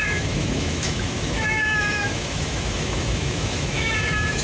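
A house cat meowing three times in drawn-out, fairly level calls, frightened by a severe thunderstorm, over a steady low storm rumble.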